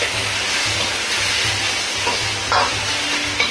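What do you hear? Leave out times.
Pork, bamboo shoots and deep-fried tofu sizzling steadily in a hot wok as they are stir-fried, with the metal ladle scraping and clinking against the wok a few times.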